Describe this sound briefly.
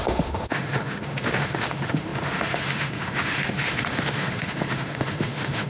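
Paper crinkling and crackling as hands collapse a creased origami magic ball folded from letter paper. It is a steady run of many small crackles as the creases fold in.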